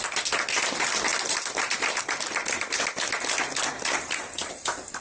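Audience applause: many hands clapping densely, starting suddenly and dying away near the end.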